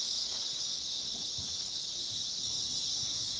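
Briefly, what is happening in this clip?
Insect chorus in the trees: a loud, steady, high-pitched drone that never breaks.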